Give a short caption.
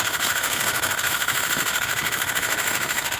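Miniature hand tractor model running, its small motor and drive giving a fast, steady mechanical chatter that fades as the tractor moves away up the slope.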